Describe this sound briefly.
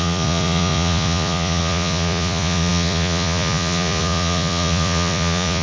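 Valtra C120 tractor's diesel engine running steadily while the Matti slurry tanker spreads, with a steady high whine and the even hiss of slurry being sprayed from the rear spreader.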